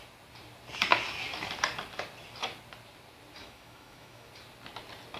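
Clear plastic face shield sheet and its plastic frame being handled and fitted together: a series of light clicks and crinkles, the loudest about a second in, with fewer and fainter ones after about three seconds.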